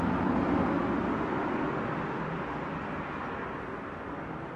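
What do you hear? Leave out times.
A passing vehicle, a broad rushing noise with a low hum that fades steadily away.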